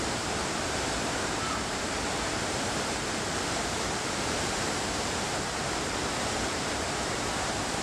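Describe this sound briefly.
FlowRider sheet-wave machine's thin sheet of pumped water rushing over the padded ride surface: a loud, steady, unbroken rush of water.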